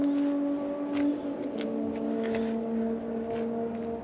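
A car engine idling, a steady hum that steps down slightly in pitch a little under halfway through, with a few faint clicks.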